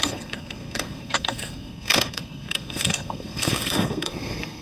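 Shotgun barrel being cleaned: a cleaning tool is drawn through the bore and pulled out, with scattered metallic clicks and knocks and a short rasping scrape near the end.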